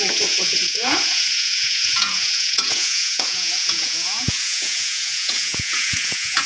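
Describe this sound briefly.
Tofu cubes with capsicum and tomato sizzling in oil in a metal kadai, stirred with a steel spatula that scrapes against the pan. The sizzle runs steadily while the scraping comes in uneven strokes.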